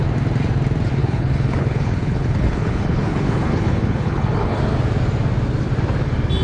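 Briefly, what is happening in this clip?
A motor scooter being ridden in traffic, with a steady engine and road rumble throughout.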